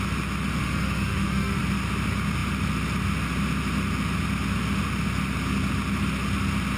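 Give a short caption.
Remos G3/600 light sport aircraft in cruise: its Rotax 912 flat-four engine and propeller droning steadily, mixed with rushing airflow, heard from outside the cabin on the wing strut.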